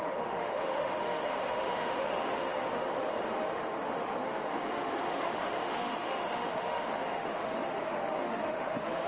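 Steady, loud machinery noise from a working drilling rig.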